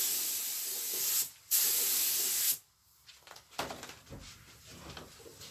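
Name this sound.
spray gun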